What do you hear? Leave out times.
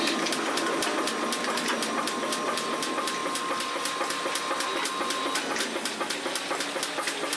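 Robotic milking machine running.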